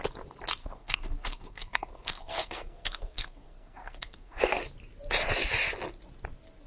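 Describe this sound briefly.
Close-miked eating of curry-flavoured braised chicken wings.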